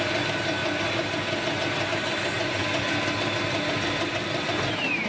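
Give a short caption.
Metal lathe spinning up with a rising whine, running steadily.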